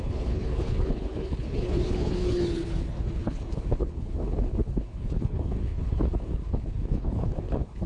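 Wind rushing over the microphone of a camera on a cyclist riding a road bike, with road traffic running alongside. A vehicle's humming tone passes in the first few seconds.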